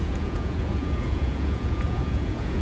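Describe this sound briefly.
Steady low rumble of city street traffic and idling vehicles, with no voices.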